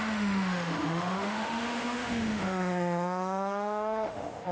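Citroën Saxo rally car's engine accelerating hard, its note rising and falling, dropping sharply at a gear change about halfway through, then climbing again.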